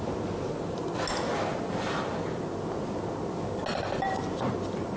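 Metal spoon tossing shredded green mango salad in a glass bowl, clinking against the glass: one clink a little over a second in, then a quick cluster of clinks about four seconds in.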